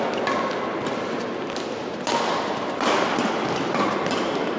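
Badminton rackets striking a shuttlecock in a rally: sharp cracks, the two loudest about three quarters of a second apart near the middle, with fainter hits scattered before and after over a steady hall background.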